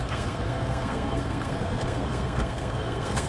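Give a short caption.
Steady whir of a running fan with a low hum underneath, and a few faint clicks of a knife against a paper plate.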